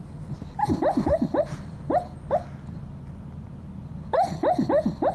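West Highland white terrier yipping in its sleep while dreaming. Two quick runs of short yips that fall in pitch, the first about half a second in and the second near the end, with a couple of single yips between.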